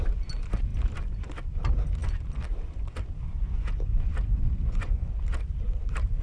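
Baitcasting reel and rod clicking and ticking as a jerkbait is twitched and reeled in: irregular sharp clicks, about one or two a second, over a low rumble of wind on the microphone.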